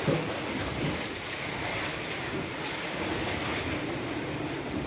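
Seawater surging and sloshing through a rock sea cave as waves wash in at a rising tide, splashing against the rock walls.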